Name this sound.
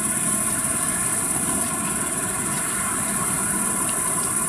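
cricket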